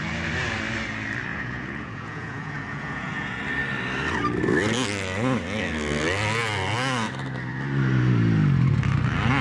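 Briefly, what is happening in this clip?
Motocross dirt bike engines revving hard on a dirt track, the pitch climbing and dropping again and again with throttle and gear changes.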